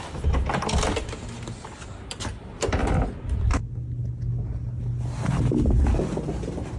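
Clicks, knocks and rattles of an apartment door being unlatched and opened, in three short bursts, over a low steady hum.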